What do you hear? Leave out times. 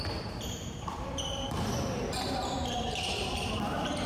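A basketball bouncing on a hard court in irregular sharp thuds as it is dribbled and shot during play, with players calling out to one another over it.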